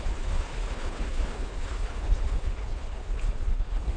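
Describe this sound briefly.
Ocean waves breaking and washing over a choppy sea, with wind buffeting the microphone in a gusty low rumble.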